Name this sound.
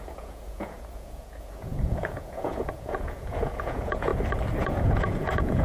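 footsteps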